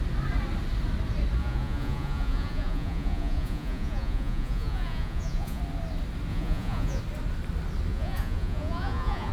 in the Park
Please turn up the volume a little. Binaural recordings, Sony PCM D100+ Soundman OKM II
1 August 2015, 17:21